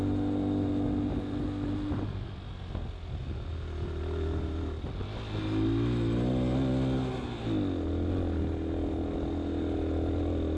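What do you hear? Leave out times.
A vehicle engine running steadily under load on a rough dirt track.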